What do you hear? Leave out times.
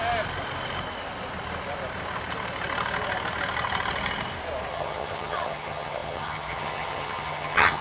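Off-road 4x4's engine revving up and down under load as it crawls over rocks.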